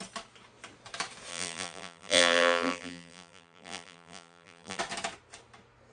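Eggs clicking and knocking against a glass bowl and against each other as a hand rummages through them, in scattered light taps. About two seconds in, a person coughs once.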